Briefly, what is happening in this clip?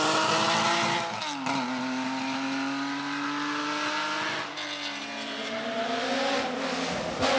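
Historic rally cars driven flat out on a closed road stage, one after another. Each engine revs hard, climbing in pitch through each gear and dropping back at every upshift.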